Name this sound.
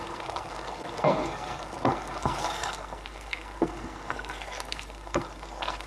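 stirring pot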